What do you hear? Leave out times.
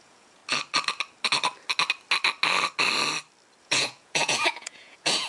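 A person's voice making a run of short non-word vocal noises in quick groups.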